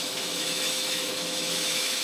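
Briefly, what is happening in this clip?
1 kg Mill City drum coffee roaster running.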